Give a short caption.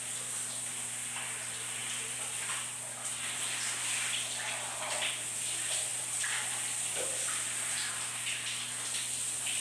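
Shower water spraying down onto a person and a tiled floor.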